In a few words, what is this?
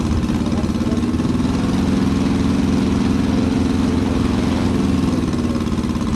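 model engine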